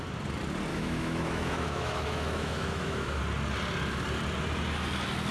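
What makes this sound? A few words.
street traffic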